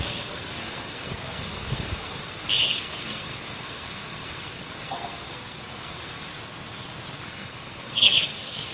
Tv. Primeira Brejinhos, Cruz das Almas - BA, 44380-000, Brasil - Frente ao Pavilhão CCAAB da UFRB
Captação realizada através do recurso de celular acoplado em lapela. Captação realizada em uma manhã ensolarada, período pandêmico, sem aulas regulares na UFRB.